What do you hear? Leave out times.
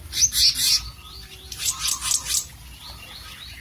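Male black-naped monarch singing.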